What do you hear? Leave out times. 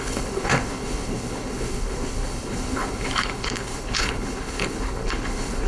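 Scattered sharp clicks and light knocks of small objects being handled.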